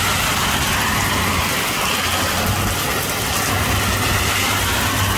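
Heavy thunderstorm rain pouring steadily onto pavement, with a steady low hum of a vehicle underneath as a pickup passes on the wet road.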